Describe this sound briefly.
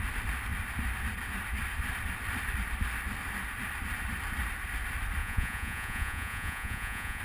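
Wind buffeting a GoPro's microphone on a fast-moving recumbent bicycle, a heavy low rumble over the steady hiss of tyres rolling on asphalt, with a few light clicks.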